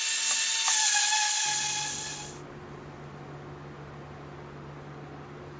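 Random orbital sander with its dust-extraction hose running, a loud hiss over a steady whine, cutting off abruptly about two and a half seconds in. A quieter low steady hum follows.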